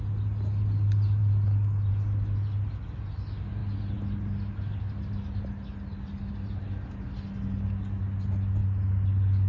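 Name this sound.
hum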